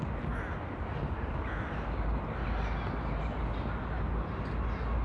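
Outdoor park ambience: a steady low rumble that grows stronger after about two seconds, with crows cawing faintly now and then.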